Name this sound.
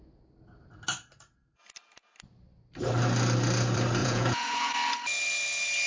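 drill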